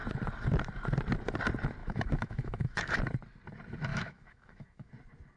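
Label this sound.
motorcycle crash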